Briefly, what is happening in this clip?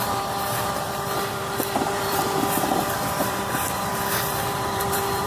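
L300 Elite robotic lawn mower running across the grass, its electric motors giving a steady whine.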